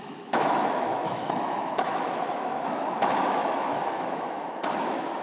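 Racquetball rally: the hollow rubber ball being struck by racquets and hitting the walls and floor, about a dozen sharp hits, each one echoing around the enclosed court.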